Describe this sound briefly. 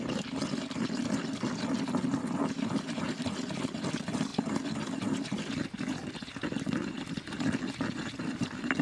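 Stone pestle crushing and grinding wet chilies, herbs and spices in a stone mortar: a continuous wet, gritty mashing with many small knocks of stone on stone.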